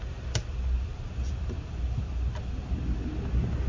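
A few light clicks from small parts being handled inside an opened laptop: one sharp click about half a second in, then two fainter ones, over a low rumble of handling.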